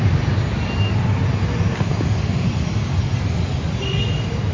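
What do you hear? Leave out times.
Steady low rumble of distant city traffic outdoors.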